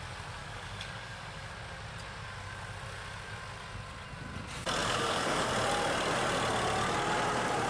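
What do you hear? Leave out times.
Kubota M6040 tractor four-cylinder diesel engine running steadily under load while pulling a disc plow.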